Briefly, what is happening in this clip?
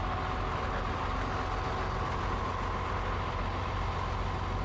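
Large vehicle engine running steadily at constant speed.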